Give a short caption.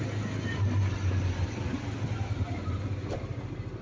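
Motorcycle engine running steadily at low speed with a low rumble, heard from the rider's seat while moving along the road.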